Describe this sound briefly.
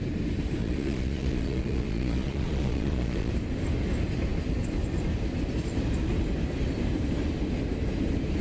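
A CSX mixed freight train's cars rolling past, a steady loud rumble of steel wheels on the rails.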